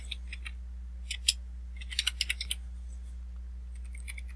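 Computer keyboard keys being typed in short runs of clicks, over a steady low electrical hum.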